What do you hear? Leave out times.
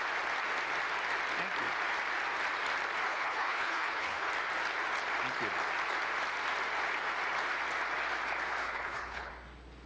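Large audience applauding, a long standing ovation of dense, steady clapping that holds an even level throughout.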